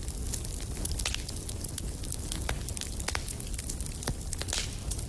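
Fire crackling: sharp pops and snaps at uneven intervals over a low, steady rumble.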